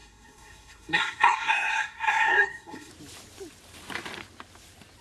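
A rooster crowing once, starting about a second in and lasting about a second and a half, with its pitch held in several steps.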